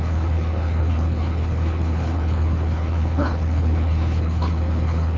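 A steady low hum throughout, with two brief, high squeaky cries from a household pet, about three and four and a half seconds in.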